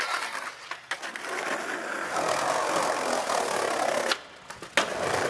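Skateboard wheels rolling on asphalt with a steady rumble, broken by a few clacks of the board. The rolling drops off briefly near the end, then a single sharp clack of the board.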